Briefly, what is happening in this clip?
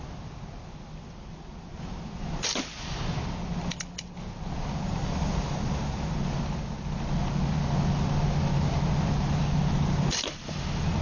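CO2-powered Remington 1875 single-action replica air revolver firing pellets.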